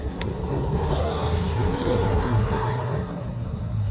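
A motor vehicle's engine running over a low rumble, its pitch rising slowly as it accelerates, then fading near the end. A short click sounds just after the start.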